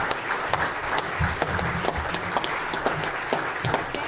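Standing ovation from a roomful of conference delegates: steady applause with many distinct hand claps.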